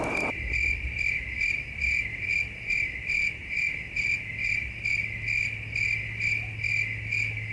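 A high, cricket-like chirp repeating evenly about twice a second, over a low steady hum.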